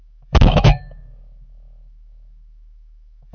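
Three shots from a Winchester SX4 semi-automatic shotgun fired at passing ducks: two in quick succession about half a second in, then a third near the end.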